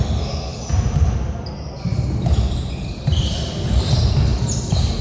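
Basketball bouncing on a hardwood gym floor, irregular thumps as players dribble and run, with short high squeaks from sneakers on the boards, all echoing in a large hall.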